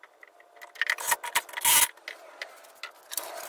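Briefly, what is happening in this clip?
Irregular knocks, scrapes and rubbing from assembling an oak plywood cabinet: mallet taps on the panels, a rag wiping off glue, and short loud runs of a cordless drill driving screws.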